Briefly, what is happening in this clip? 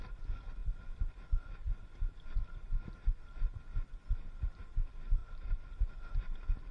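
Mountain bike ridden slowly over bumpy forest singletrack, heard through a handlebar-mounted camera: a dense low rumble of knocks and thumps as the trail shakes the bike and the camera mount.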